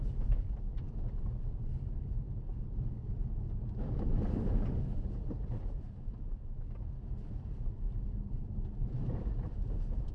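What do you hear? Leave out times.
Cabin noise of a Mercedes GLA 200 CDI 4Matic driving a wet, rutted dirt track: a steady low rumble from the four-cylinder diesel and the tyres.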